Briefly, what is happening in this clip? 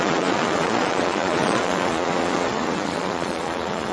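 Ocean surf.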